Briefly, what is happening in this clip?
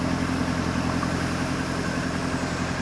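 Boat engine running steadily, heard on board as a low, even hum.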